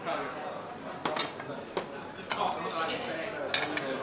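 Ceramic plates and utensils clattering in a busy restaurant kitchen during plating, with a few sharp clinks.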